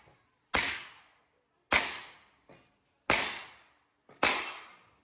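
Pistol shots fired at a slow, even pace, about one a second: five sharp cracks, each with a short echoing tail, with the tail of another shot at the start and two faint knocks between shots.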